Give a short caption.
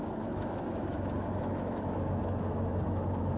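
Tractor-driven wheat thresher running steadily: a loud, dense mechanical clatter and whir with the tractor engine's drone underneath.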